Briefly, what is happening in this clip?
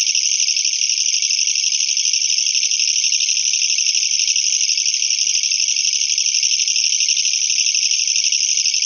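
Male Mecopoda niponensis katydid (철써기) singing: a continuous, dense, high-pitched rattling trill that holds at an even level without a break.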